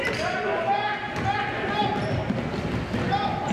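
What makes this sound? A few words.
basketball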